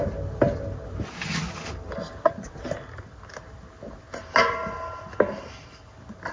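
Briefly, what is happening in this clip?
Unpacking and handling a tabletop electric burnout furnace: scattered sharp knocks and taps, with soft rustling between them.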